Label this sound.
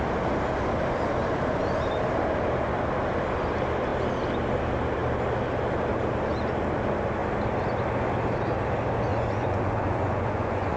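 engine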